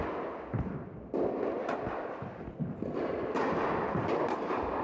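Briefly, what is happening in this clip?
Tennis balls being struck by rackets and bouncing, sharp hits repeated throughout and echoing in a large indoor tennis hall, with people's voices in the background.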